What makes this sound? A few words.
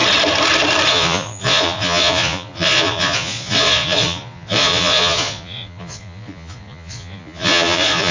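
sewing machine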